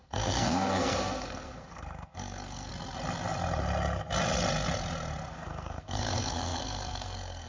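Deep, noisy animal roaring or growling, in four stretches of about two seconds that each cut off abruptly.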